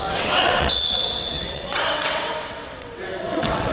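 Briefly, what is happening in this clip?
Live basketball game in a large sports hall: the ball bouncing on the court and players' voices calling out, with the echo of the hall.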